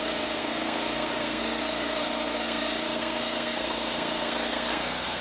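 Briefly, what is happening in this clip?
Norwood LumberPro HD36 portable band sawmill running, its engine steady under load as the band blade saws through a squared log.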